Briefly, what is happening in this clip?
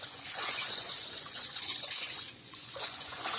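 Water streaming and dripping off a wet cast net as it is hauled out of the pond in several pulls, each pull a rush of trickling and splashing that swells and fades.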